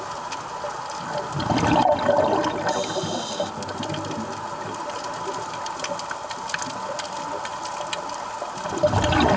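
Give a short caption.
A diver's scuba regulator underwater.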